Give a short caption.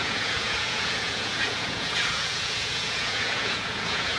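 Pressure washer jet spraying a fabric awning: a steady hiss of high-pressure water spray, with a low steady hum underneath.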